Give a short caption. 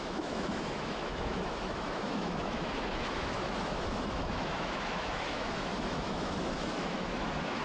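Whitewater of a river rapid rushing steadily, an even, unbroken rush of water with no breaks.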